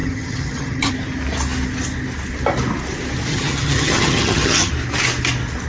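Plastic pots and clear plastic humidity domes being handled and set down: a few light clicks and knocks, over a steady low hum.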